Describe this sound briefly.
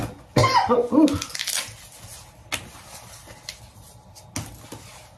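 Scattered clicks and knocks of small objects being handled.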